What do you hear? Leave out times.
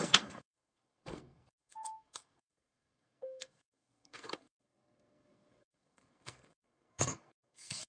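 A string of short household chore sounds, separate clicks, knocks and handling noises.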